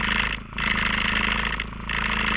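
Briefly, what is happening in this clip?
ATV engine idling steadily, picked up close by a camera mounted on its front.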